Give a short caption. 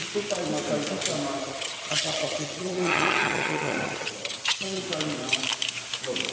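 Indistinct talking, with light clicks of carabiners and metal rope-access hardware being handled.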